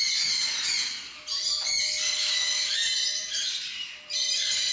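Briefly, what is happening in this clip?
A flock of conures screeching almost without pause: harsh, high, repeated calls.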